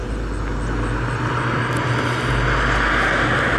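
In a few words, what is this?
vehicle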